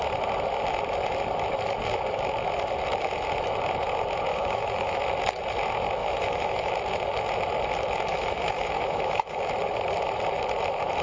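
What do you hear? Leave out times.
Steady rush of wind over a bicycle-mounted camera's microphone while riding at speed.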